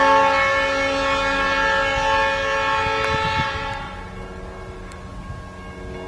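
Diesel locomotive's air horn sounding one long blast, a chord of several tones, at a road crossing. It cuts off about three and a half seconds in, leaving a fainter steady ringing and the low rumble of the train.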